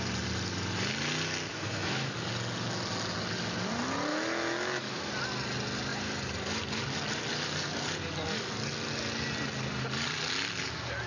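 Mud-racing truck engines idling with a steady low drone and revving up now and then, the biggest rev rising about three and a half to four and a half seconds in.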